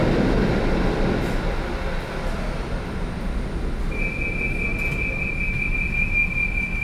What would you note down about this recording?
Tram 4 between Porte de Hal and Gare du Midi, Polish or Russian people speaking.